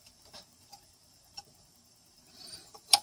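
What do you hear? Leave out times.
Soldering iron tinning a wire: a few short sizzling hisses of melting solder and flux, among scattered small clicks and taps of the iron and wire against the metal chassis.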